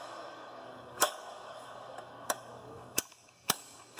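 Hammer tapping a bearing seating tool to drive the bearing onto an Eaton Fuller 10-speed transmission's input shaft: about six sharp single taps, spaced a second or so apart and coming closer together near the end.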